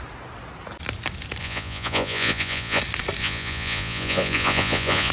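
Diced meat sizzling and crackling in a frying pan over campfire coals, with a metal knife scraping and stirring it in the pan. The sizzle starts about half a second in.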